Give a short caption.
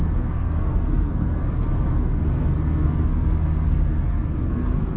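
Mazda ND Roadster (MX-5) driven with the top down, heard from the cabin: its four-cylinder engine running steadily under tyre and wind noise. The engine note shifts a few times as road speed changes.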